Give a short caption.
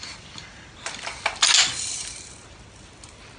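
Hard plastic and wooden toys clattering and knocking as a toddler handles them, in a few scattered bursts of sharp clicks with quiet in between.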